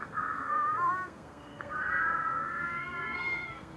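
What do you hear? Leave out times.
Domestic cats meowing.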